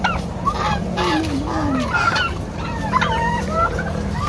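A flock of farmyard poultry calling: many short, overlapping calls from several birds, with one lower, falling call in the first two seconds.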